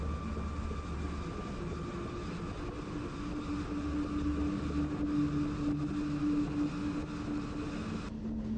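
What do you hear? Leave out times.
Passenger train running along the track, heard from inside the carriage.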